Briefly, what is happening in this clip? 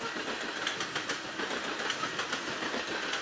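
Loaded coal cars of a freight train rolling past, their steel wheels on the rails making a steady, continuous rumble and clatter.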